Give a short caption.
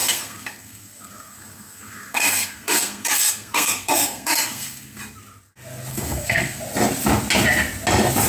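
A metal spoon stirring and scraping greens in an unglazed clay pot, in several bursts of quick scrapes and clicks, with a faint sizzle of the stir-fry between them.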